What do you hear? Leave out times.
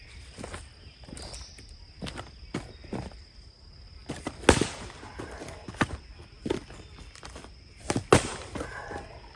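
Short-handled Arvika 5 Star axe splitting wood rounds set on the ground.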